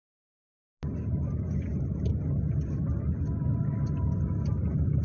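Silent for about the first second, then the steady low rumble of a moving road vehicle cuts in suddenly and runs on.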